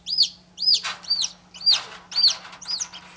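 Newly hatched chicken chicks peeping: loud, high peeps that each rise and fall in pitch, about two a second, with other peeps overlapping in the middle. A faint steady low hum runs underneath.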